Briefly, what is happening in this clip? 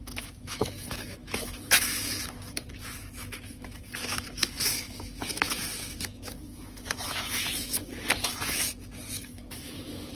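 Paper pages and inserts of a handmade junk journal being turned and handled: irregular soft rustling and crinkling of paper.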